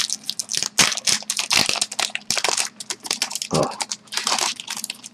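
A trading card pack's wrapper crinkling and tearing as it is opened by hand, in a run of irregular crackles.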